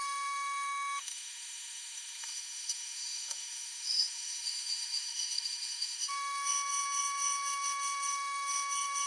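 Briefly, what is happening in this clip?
Pocket NC v2-50 desktop five-axis mill cutting an aluminium housing, its sound played at twenty times speed so it becomes a loud, steady, high-pitched whine of several tones.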